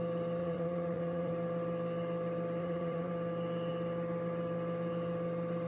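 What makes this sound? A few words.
lathe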